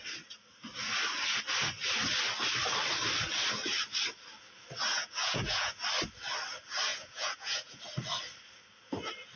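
Cloth rubbed back and forth over a car dashboard: fast continuous scrubbing from about a second in, then slower separate wiping strokes, with one dull knock about halfway through.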